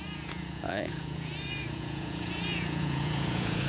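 A small engine running steadily nearby, its low hum slowly growing louder, with a few faint, short, high-pitched calls over it.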